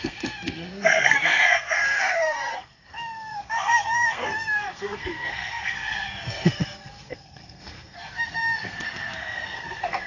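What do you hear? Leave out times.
Many gamefowl roosters crowing, one crow after another and overlapping, with no break between them.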